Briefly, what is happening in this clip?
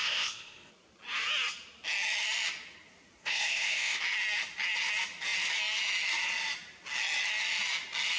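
Sulphur-crested cockatoos screeching in alarm at a lace monitor near their nest. Three separate harsh screeches come first.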